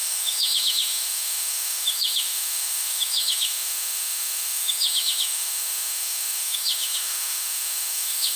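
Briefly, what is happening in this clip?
Crickets and other insects trilling steadily: a continuous high whine over a fast, even pulsing chirp.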